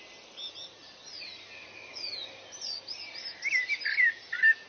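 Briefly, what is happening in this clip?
Birdsong.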